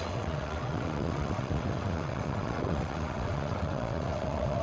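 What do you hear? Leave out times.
Wind rumbling on the microphone of a chest-mounted camera while cycling, with road traffic noise.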